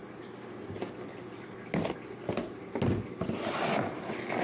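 Hand on a wooden tabletop: two sharp taps about a second apart, then soft rubbing and handling noise.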